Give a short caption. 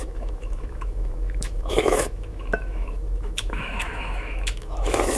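Close-miked eating of borscht.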